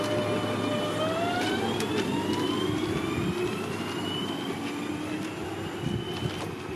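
Electric train pulling away, its traction motors giving several whining tones that rise steadily in pitch as it gathers speed, over the rumble of the running gear.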